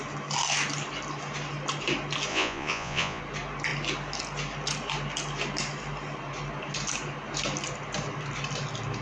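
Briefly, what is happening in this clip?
Hand squishing and scooping fermented rice in its soaking water in a steel bowl, with wet chewing and slurping as mouthfuls are eaten.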